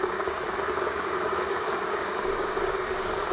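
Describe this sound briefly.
A kitchen appliance running with a steady hum and hiss that grows slowly louder, heard while filter coffee is being made.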